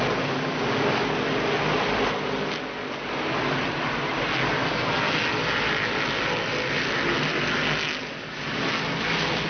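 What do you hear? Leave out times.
Race car engines running in the pits, a loud steady drone made of several engine notes that shift in pitch.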